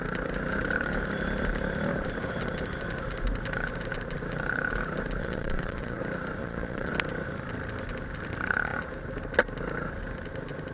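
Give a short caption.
Enduro motorcycle engine running steadily while riding a bumpy dirt track, with clatter from the bike and a few sharp knocks.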